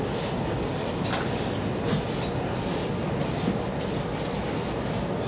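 Felt chalkboard eraser wiping chalk off a blackboard in a series of faint, short swishing strokes.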